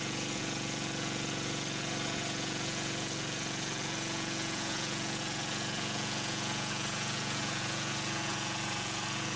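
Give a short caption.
Craftsman Eager 1 edger's small 3.8 hp Tecumseh single-cylinder engine running just after starting.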